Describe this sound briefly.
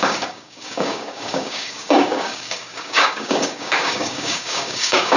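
Cardboard shipping box being opened by hand: packing tape pulled and torn, cardboard flaps rubbing and rustling, with irregular sharp cracks and knocks.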